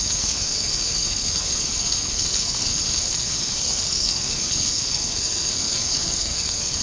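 Shallow rocky stream trickling steadily, with a steady high-pitched drone above the water.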